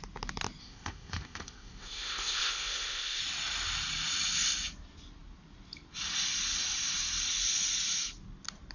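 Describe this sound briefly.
A person blowing through the mouthpiece of an ALP-1 breathalyzer for a breath-alcohol test.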